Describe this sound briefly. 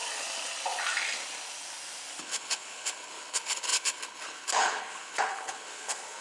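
A toy boat's small electric motor running with a steady whir, among clicks and knocks from handling.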